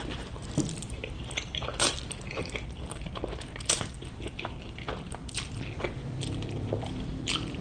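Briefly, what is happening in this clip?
Close-up eating sounds: spaghetti being chewed, with many short wet mouth smacks and clicks at an uneven pace and occasional utensil clicks against the dish.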